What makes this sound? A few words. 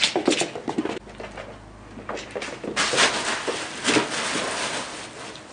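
tissue paper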